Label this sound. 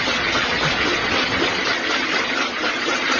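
cat toy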